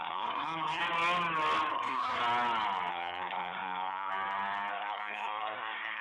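Sidecar motorcycle engine running under way, its pitch rising and falling several times over the first three seconds, then holding steady.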